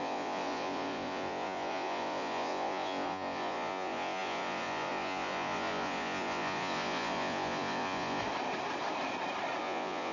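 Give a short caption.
A Class 47 diesel locomotive hauling a train of Pullman coaches passes at speed.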